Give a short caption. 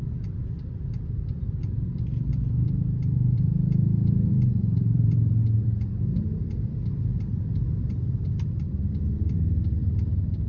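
Cabin sound of a 2012 Honda Freed's 1.5-litre four-cylinder i-VTEC engine and road rumble while driving.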